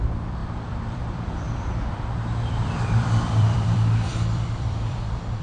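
Diesel locomotive engine running with a steady low drone. It grows louder to a peak a little past halfway, then eases off slightly near the end.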